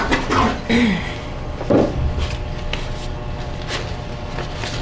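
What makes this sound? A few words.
running water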